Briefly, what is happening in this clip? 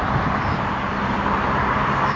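Steady wind noise on the microphone.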